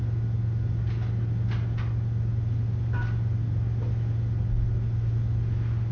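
Steady low hum on a cassette recording, with a few faint, brief sounds between about one and three and a half seconds in.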